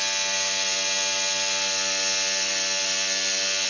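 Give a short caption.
Electric toothbrush running with a continuous buzz.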